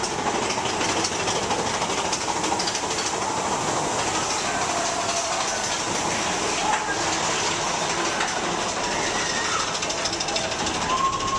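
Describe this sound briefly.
Mine-train roller coaster cars rolling along the track, a steady, loud rattling and clattering of wheels and car bodies.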